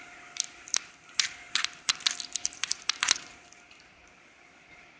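Irregular sharp clicks and crackles of microphone handling and rubbing noise, bunched in the first three and a half seconds and then dying away, leaving a faint steady hum.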